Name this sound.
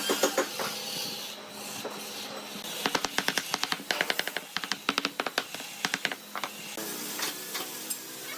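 wood knocking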